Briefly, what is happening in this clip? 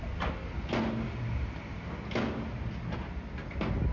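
Diesel engine of heavy construction machinery running steadily.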